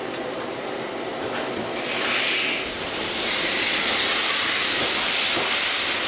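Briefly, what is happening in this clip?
Honey frame uncapping machine running: a steady mechanical hum with loud hissing that swells up and dies back several times, and a few knocks of frames being handled.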